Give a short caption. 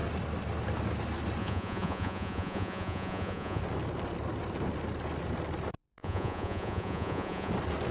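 Rain pattering on a four-wheel-drive vehicle as it drives, heard from inside the cabin, over a steady engine hum and road noise.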